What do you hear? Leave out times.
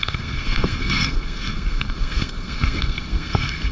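Sharp clicks and knocks from a spinning rod and reel being handled.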